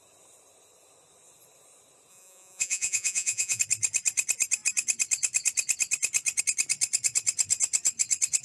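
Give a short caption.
Walang kecek katydid (a green bush cricket) stridulating.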